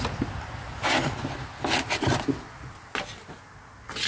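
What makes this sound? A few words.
handling noise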